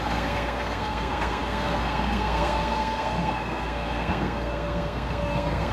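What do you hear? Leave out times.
Helsinki Metro M100 train heard from inside the carriage, running steadily: continuous rolling noise of wheels on track with a steady hum of a few held tones.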